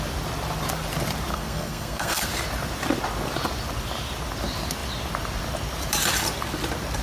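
Pot of coconut-milk green curry bubbling at the boil with small pops, and two short splashes about one and a half and six seconds in as eggplant pieces are dropped into it.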